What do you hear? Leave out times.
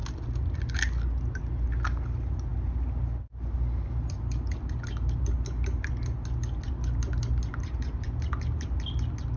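A metal spoon beating raw eggs in a bowl: quick, rhythmic clicks of the spoon against the bowl, coming in several runs over a steady low hum.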